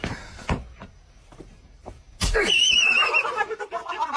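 A sharp thump, then a quiet moment, then suddenly a man's high, wavering yelp lasting about a second, as the string yanks at his mouth. Chatter and laughter from the men around him follow.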